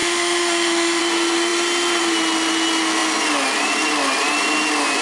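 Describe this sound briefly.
Blender motor running steadily at speed, churning whipping cream that is thickening on its way to butter. Its pitch dips briefly several times.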